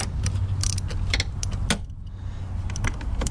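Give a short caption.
Socket ratchet clicking in quick, irregular runs as a car battery's terminal clamp nut is loosened.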